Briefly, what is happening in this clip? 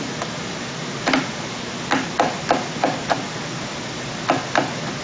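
Short plastic clicks from the CB radio's channel controls being stepped, about nine clicks, some in quick pairs, over near silence.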